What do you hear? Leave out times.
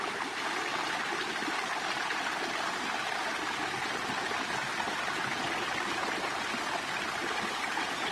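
Water running in a shallow creek.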